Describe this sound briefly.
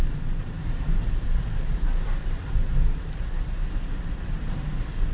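Heavy rain falling on a car's roof and windscreen, heard inside the cabin, over the steady low rumble of the car driving on a wet road.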